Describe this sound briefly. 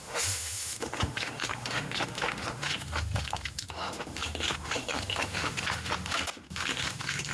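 Close-miked chewing of a steamed scallop dipped in whipped cream.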